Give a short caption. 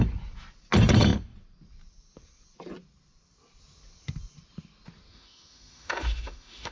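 Heavy wooden thunks and knocks from footsteps on a plywood floor and a framed stud wall being handled.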